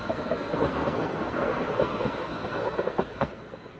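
Red low-floor tram passing close by, a steady rumble of wheels on rail with a few sharp clacks about three seconds in. The sound fades as it moves away near the end.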